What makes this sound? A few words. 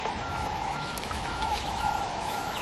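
bird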